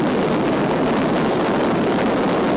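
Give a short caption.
A 1952 Jaguar XK120's straight-six engine pulling hard under acceleration, heard from the open cockpit with loud wind rush on the microphone.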